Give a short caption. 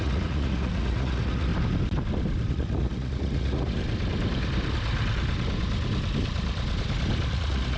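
Vintage Ford tractor's diesel engine running steadily under load while pulling a plough, coming closer and growing louder as it passes near.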